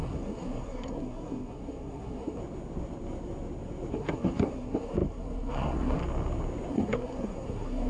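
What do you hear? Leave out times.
Car driving slowly, heard from inside the cabin: a steady low engine and road rumble.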